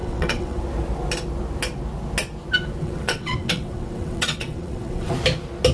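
A spoon stirring coffee in the glass carafe of an IKEA UPPHETTA French press, clinking against the glass walls in short irregular taps, about two a second.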